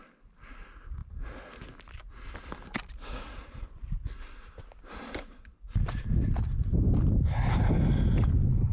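A hiker's heavy breathing and footsteps on stony ground while climbing, the breaths coming about once a second. About five and a half seconds in, wind starts buffeting the microphone with a loud low rumble.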